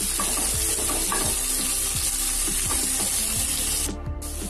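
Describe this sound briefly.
Sliced onions, garlic and dal sizzling in hot oil in a nonstick kadai while a wooden spatula stirs them, with frequent short knocks and scrapes of the spatula against the pan.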